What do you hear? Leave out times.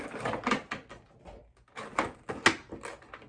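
A cardboard Funko Pop box being opened and its clear plastic insert pulled out.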